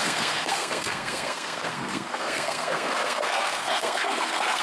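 Water splashing and trickling in a shallow stream as a dog wades through it, with scattered small clicks and rustles.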